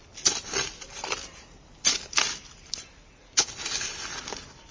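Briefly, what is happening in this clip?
A short-handled hand hoe chopping into stony red soil to dig out palmyra tubers: about a dozen sharp strikes at an uneven pace, with earth and small stones scraping and clinking between them.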